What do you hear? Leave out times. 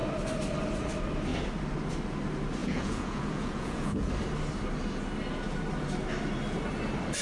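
Inside a Tokyo Metro 02 series subway car.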